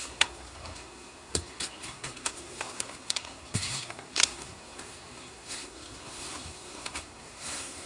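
Irregular clicks and knocks of hands and a screwdriver working on an opened laptop's plastic underside around the hard-drive bay and memory slots, with the chassis shifted on the bench.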